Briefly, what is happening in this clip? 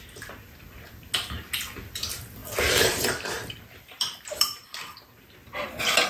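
Metal spoons and chopsticks clicking and clinking against bowls and a metal serving tray during a meal.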